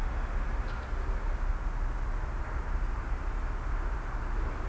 ICE station, Limburg an der Lahn, Deutschland - high speed train
ICE train passing-by at high speed
(Sony PCM D50, DPA4060)
Limburg, Germany, 29 October 2014